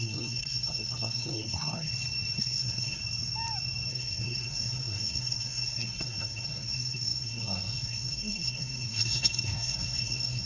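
Steady insect chorus, an even high drone at two pitches, over a low steady rumble, with a few faint short calls that rise and fall in pitch.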